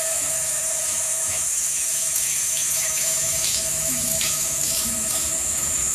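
Water spraying from a garden hose, a steady hiss with a few faint splashes.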